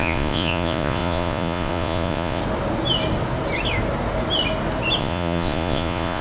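A small bird chirps short, repeated two-note calls, about one every second, over a steady low outdoor rumble with a faint hum.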